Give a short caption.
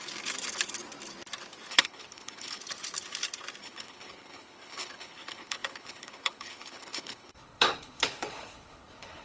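Plastic parts and mechanism of a Brother MFC-J425W inkjet printer being handled and fitted back together: irregular clicks, knocks and rattles.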